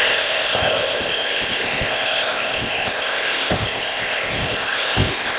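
Handheld electric mixer running steadily, its beaters whipping cream cheese, Cool Whip and Oreo cream filling in a stainless steel bowl, with a steady motor whine.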